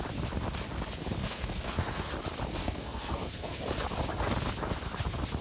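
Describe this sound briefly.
Steady, dense rushing noise with a fast-flickering texture and no tone, beat or voice in it, wind-like in character.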